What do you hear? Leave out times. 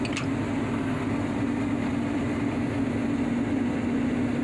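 Steady drone of a vehicle under way: engine and road noise.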